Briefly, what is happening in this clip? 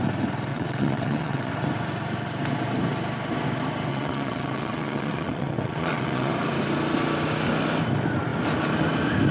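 Motorcycle engine running steadily while riding at road speed, mixed with wind and road noise.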